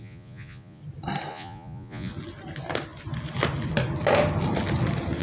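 Bubble wrap and plastic packaging crinkling and rustling as gloved hands unwrap it, with scattered sharp crackles, the loudest about four seconds in.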